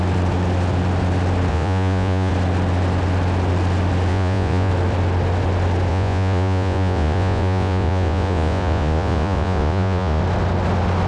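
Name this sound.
airplane engine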